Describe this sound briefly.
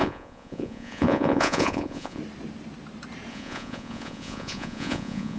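Sharp wooden knocks and clatter as turned wooden balusters and the railing frame are handled and fitted.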